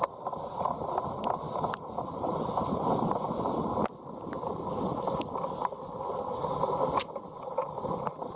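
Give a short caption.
Wind rushing over the microphone while a cyclocross bike is ridden at race pace, with scattered sharp clicks and rattles from the bike over rough ground.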